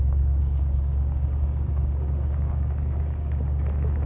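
2012 Range Rover on BFGoodrich KO2 all-terrain tyres driving slowly over snow: a steady low rumble of engine and tyres, with a few faint ticks.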